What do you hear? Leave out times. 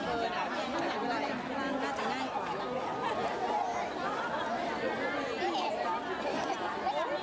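Many people chattering at once: a steady, fairly loud babble of overlapping voices, none standing out clearly.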